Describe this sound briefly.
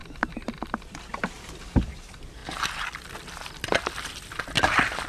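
Irregular knocks, scrapes and rubbing sounds of handling.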